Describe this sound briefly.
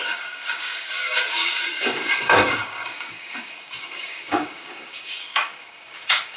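Wood being handled and slid across a mitre saw's table and fence: irregular rubbing, scraping and knocks.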